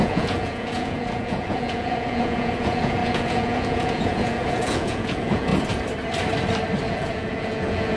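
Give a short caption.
Manx Electric Railway tram 20 running along the line, heard from inside the wooden saloon: a steady hum from the car's motors and running gear, with the wheels clicking and knocking over the rail joints.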